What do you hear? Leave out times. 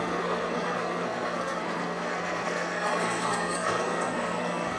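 Drill press running steadily, its bit drilling out a welded-in stainless steel plug through a guide hole in a stainless steel tube.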